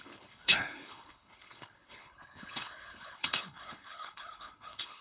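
Chickens clucking in short, separate calls, the loudest about half a second in, with a few sharp clicks between them.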